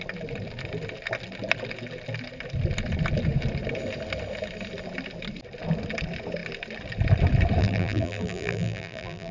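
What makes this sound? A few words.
scuba bubbles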